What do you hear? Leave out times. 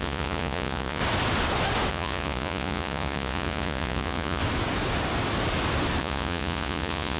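Steady rushing roar of a mountain waterfall and its cascading creek, unbroken throughout.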